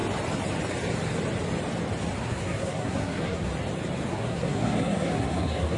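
Muddy floodwater rushing and churning down a flooded street, a steady noise of fast-moving water.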